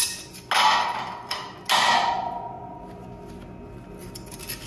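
Pieces of cut steel clanking against metal three times, the loudest about two seconds in, which leaves a short ringing tone that fades.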